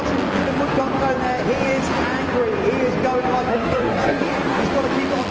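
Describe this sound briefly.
Several motocross bikes racing round a dirt track, their engines rising and falling in pitch over and over as the riders throttle on and off through the turns and jumps.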